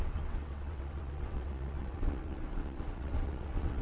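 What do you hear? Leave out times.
Vehicle engine running steadily while driving, with a low pitched hum.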